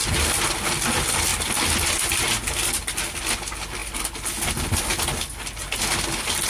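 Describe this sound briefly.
Wrapping paper crinkling and rustling in irregular bursts as a present is folded and wrapped by hand, with a few brief pauses.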